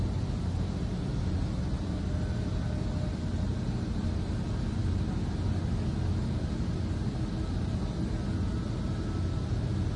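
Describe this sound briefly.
Heavy machinery on an offshore platform running with a steady, loud low drone, with faint whining tones above it.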